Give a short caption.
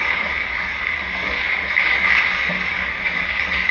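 Ice hockey rink sounds: skates scraping on the ice, broken by a few sharp knocks.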